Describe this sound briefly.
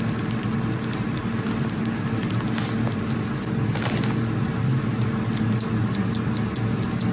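Light metal clicks and taps from handling the lathe's cast-iron carriage assembly.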